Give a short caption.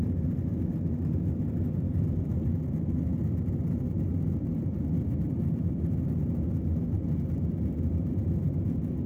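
Cabin noise of a jet airliner climbing just after takeoff: the engines at high power and the rushing air make a loud, steady low drone.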